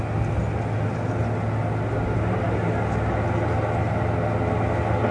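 A steady low motor hum, like an idling engine, running without change.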